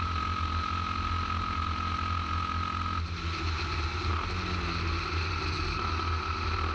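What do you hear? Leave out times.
Onboard sound of a Formula Vee racing car's air-cooled Volkswagen flat-four engine running hard, with heavy wind rumble on the microphone.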